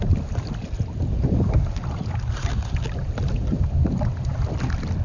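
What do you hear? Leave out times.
Wind buffeting the camera microphone in a steady low rumble, over water splashing as a kayak paddle dips and pulls.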